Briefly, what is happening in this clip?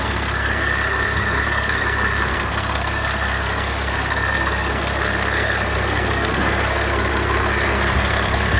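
Mercedes-Benz Sprinter's 3.0L V6 turbo diesel idling steadily, heard close up at the open engine bay.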